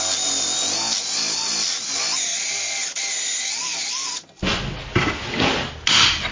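Cordless drill boring a 3/8-inch hole into a hardwood chair rail: a steady motor whine that shifts in pitch a few times, then stops abruptly about four and a half seconds in. A few short knocks and handling noises follow.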